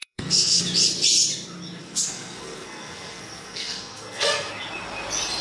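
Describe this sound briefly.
A caged siri-siri songbird singing at full voice: a string of loud chirps and harsh notes, with quick runs of repeated notes in two stretches.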